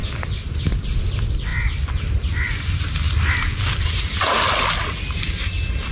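Outdoor creekside ambience: a low wind rumble on the microphone, a short high trill and a few faint bird chirps in the first half, and a brief loud rush of noise about four seconds in.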